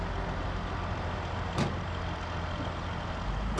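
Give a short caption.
Heavy wrecker trucks' diesel engines running steadily as their booms lower a concrete truck onto its wheels, with a few short, sharp knocks scattered through.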